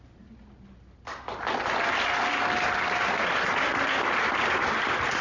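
A hush, then an audience breaks into applause nearly one and a half seconds in, a dense, steady clapping that stays loud.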